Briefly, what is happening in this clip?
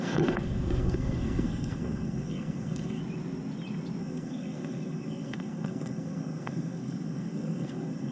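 Outdoor pond-side ambience.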